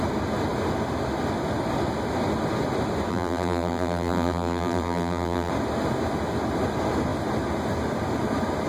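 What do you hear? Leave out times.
Strong wind blowing hard in a loud, steady rush that hardly lets up.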